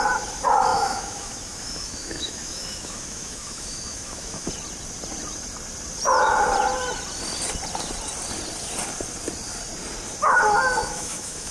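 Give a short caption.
Hunting dog baying faintly in the distance, four short calls spread out: a hound running a paca's trail.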